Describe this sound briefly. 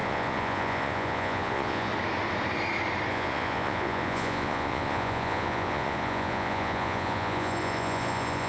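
Train noise: a steady, loud rumble and hiss that holds level throughout.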